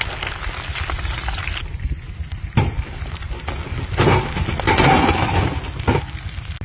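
Hot oil sizzling and crackling around a whole chicken deep-frying, dying away about two seconds in as the chicken is lifted out with a wire mesh strainer. This is followed by a click and a run of knocks and scraping as the metal strainer is worked against a steel tray.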